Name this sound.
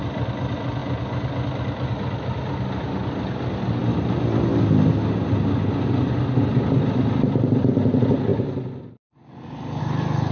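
truck engine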